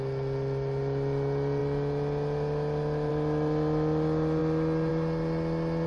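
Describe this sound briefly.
Honda CBR motorcycle engine under way, its pitch climbing slowly as it pulls through the revs.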